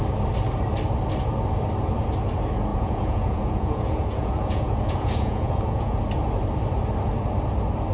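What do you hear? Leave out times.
Alexander Dennis Enviro500 MMC double-decker bus cruising at a steady highway speed, heard inside the cabin: a constant heavy low engine and road rumble with a steady drone and occasional faint rattles.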